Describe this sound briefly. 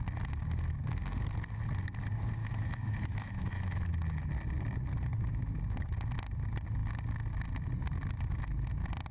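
Honda Rancher ATV engine running loud and steady under way, picked up close by a camera on the front rack.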